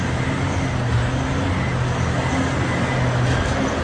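Caterpillar 775E off-highway haul truck's diesel engine running steadily as the truck moves forward slowly on the quarry floor.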